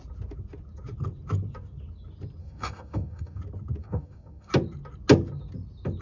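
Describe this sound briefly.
Light metal clicks and taps from a carburetor's throttle rod and linkage on an Onan Marquis Gold 5500 generator being worked by hand, with a few sharper clicks.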